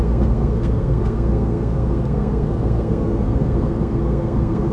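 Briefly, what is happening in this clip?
A steady mechanical hum with several constant tones over a low rumble.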